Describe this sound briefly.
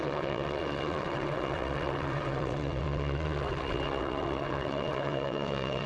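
PZL-Świdnik W-3A Sokol helicopter in flight, its rotor beat and twin turboshaft engines running steadily with a thin high turbine whine. The low rotor sound swells and eases a little as it manoeuvres.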